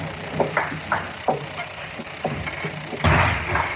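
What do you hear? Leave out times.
Table tennis rally: the ball clicking off the bats and bouncing on the table in quick sharp ticks.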